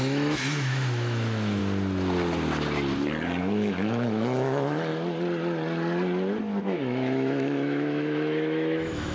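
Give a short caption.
Rally-prepared VW Golf engine revving hard and backing off over and over as it is driven at speed on a rally stage.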